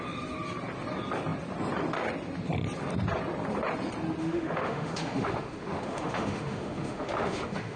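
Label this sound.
footsteps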